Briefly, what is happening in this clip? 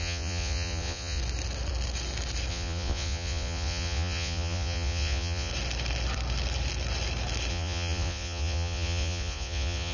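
Stick (shielded metal arc) welding with a 1/8-inch 7018 Lincoln Excalibur electrode at about 126 amps: the arc crackles and sizzles steadily as a fillet bead is run along a steel angle clip.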